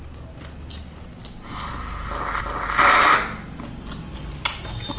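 A person slurping liquid from a small glass, a long noisy slurp that swells to its loudest about three seconds in and stops abruptly, followed by a single short click near the end.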